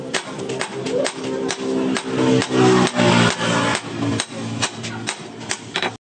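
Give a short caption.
Hand hammer forging a red-hot steel blade, cut from a motorbike sprocket, on a steel post anvil.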